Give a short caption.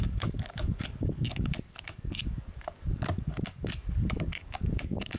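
Rain dripping.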